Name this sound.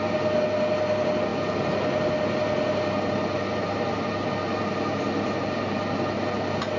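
metal lathe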